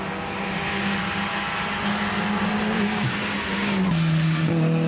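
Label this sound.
rally car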